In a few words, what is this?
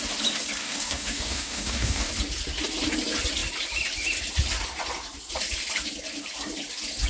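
running water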